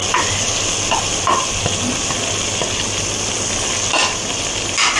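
Potato masala sizzling steadily in a pot as fried bitter gourd is scraped off a plate into it with a spoon and stirred in. A few short scrapes and knocks of the spoon sound over the sizzle, the loudest about four seconds in.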